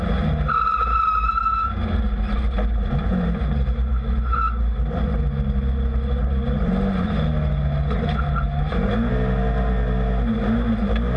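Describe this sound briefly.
Race UTV engine heard from inside the cab at full race pace, its pitch rising and falling over and over as the throttle goes on and off through the trail's turns, over steady rough rumble and chassis noise.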